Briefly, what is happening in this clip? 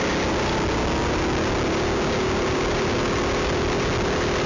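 Go-kart engine at full throttle, heard from on board.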